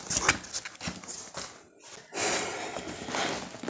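Cardboard box being handled: flaps and a cardboard insert rustling and knocking, then the box scraping as it is turned and shifted on the table.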